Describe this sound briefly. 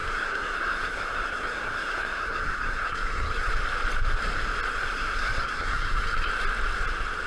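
Steady rush of high-water whitewater rapids around a kayak.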